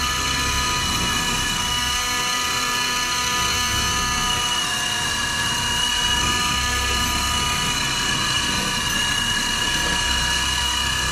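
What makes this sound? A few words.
RC aircraft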